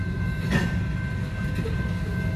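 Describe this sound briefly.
Covered hopper cars of a freight train rolling past over a grade crossing: a steady low rumble of steel wheels on rail.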